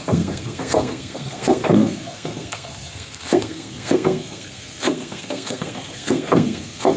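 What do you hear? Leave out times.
A Chinese cleaver chopping green onions on a wooden chopping block.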